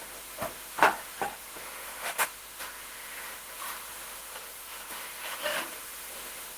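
Several short sharp clicks and knocks of a metal spatula against the grill grate, the loudest a little over half a second in, then the spatula scraping along the grate about five and a half seconds in as it slides under a baguette to lift it.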